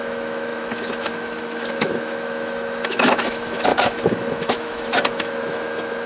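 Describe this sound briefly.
Scattered clicks and light knocks from a circuit board, small parts and a soldering iron being handled on a wooden desk during soldering, in a few short clusters. A steady electrical hum runs underneath.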